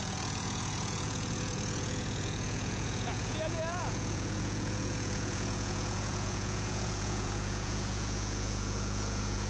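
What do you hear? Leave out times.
Swaraj 963 FE tractor's diesel engine running steadily under load, driving a multicrop thresher through its PTO.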